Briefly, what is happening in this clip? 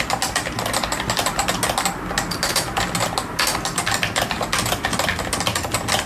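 Continuous fast typing on a CM Storm Novatouch TKL keyboard with Topre capacitive switches and PBT keycaps: a dense, unbroken run of keystrokes that starts a moment in.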